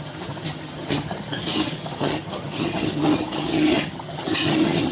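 Metal spoon stirring and scraping in a pot of thick, boiling moong dal payasa. Irregular scrapes and clinks against the pot start about a second in.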